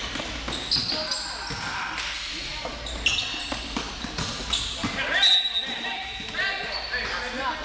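Basketball game in an echoing gym: a ball bouncing on the court and sneakers squeaking on the floor as players run, several short high squeaks, over indistinct spectators' voices.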